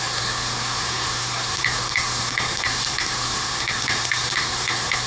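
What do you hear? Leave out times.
Typing on a computer keyboard: four runs of quick keystrokes with short pauses between them, over a steady low hum.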